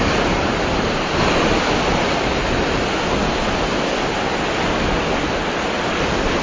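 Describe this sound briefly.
Ocean waves breaking and washing up the beach in a steady rush that swells and eases, with wind buffeting the microphone.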